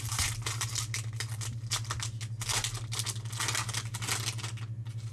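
Foil wrapper of a 2020 Topps Stadium Club baseball card pack being torn open and pulled apart by hand: a run of short, irregular crinkles and rips, the sharpest about two and a half seconds in, over a steady low hum.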